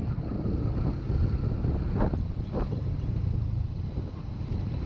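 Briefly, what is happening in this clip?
Motorcycle running along a road, its engine under steady wind noise on the rider's microphone.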